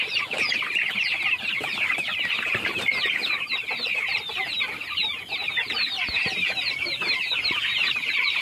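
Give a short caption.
A shed full of young broiler chickens peeping continuously: many short, high, falling chirps overlapping into a steady chorus.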